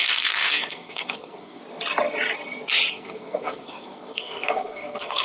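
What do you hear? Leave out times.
Disposable plastic piping bag crinkling and rustling as it is squeezed and handled to pipe cupcake batter.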